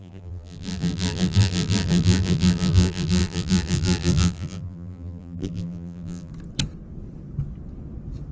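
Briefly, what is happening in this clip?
Folding pruning saw cutting through a freshly cut wooden pole in quick, even strokes.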